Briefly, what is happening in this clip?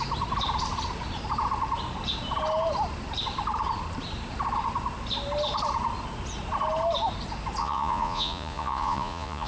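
Male maroon oriole calling.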